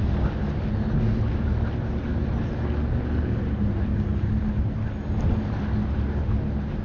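Steady low engine rumble with a droning hum that holds one pitch throughout.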